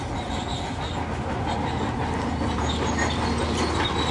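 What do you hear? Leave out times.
Diesel earthmoving machinery working: a steady engine hum under metallic squealing and clanking.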